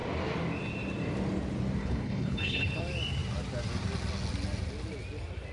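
Vehicle engines running in slow street traffic: a steady low rumble, with voices in the background.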